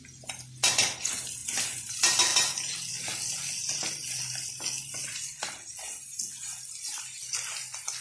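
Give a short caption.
Wooden spoon stirring a panful of crayfish in their shells with chopped vegetables in a metal pan: repeated scraping and clattering of shells against the pan.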